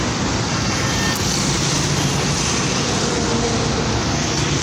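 Steady city road traffic: cars and motorcycles passing continuously, their engines and tyres blending into a constant hum.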